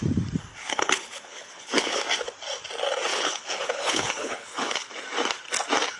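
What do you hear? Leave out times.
Big bites of crunchy reshaped foam ice thickly coated in matcha powder being bitten and chewed.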